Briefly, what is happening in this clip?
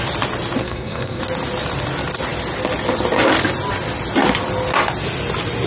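Scattered small clicks and taps from handling tiny circuit boards, wires and a battery plug, with a few sharper clicks standing out.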